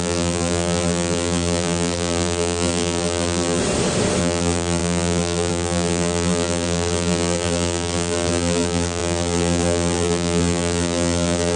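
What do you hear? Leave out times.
Steady hiss of a compressed-air spray gun laying on high-build primer, with the steady hum of the air compressor that feeds it.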